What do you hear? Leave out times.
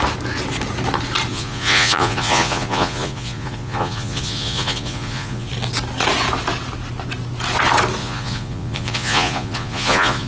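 Paper pages of a thick hardcover comic omnibus being turned one after another, each turn a short swish or flick of paper, several times over, with a faint steady low hum underneath.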